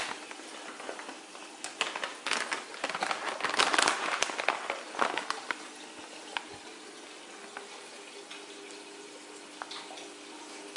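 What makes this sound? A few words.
food packet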